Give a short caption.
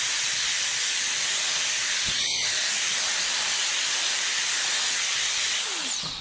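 Electric angle grinder with a flap disc grinding steel.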